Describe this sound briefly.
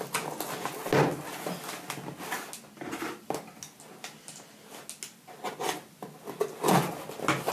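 A small cardboard box and its packing being handled and opened by hand.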